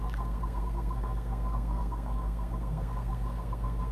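Steady low hum with a faint high whine and hiss: the constant background noise of the room and the recording.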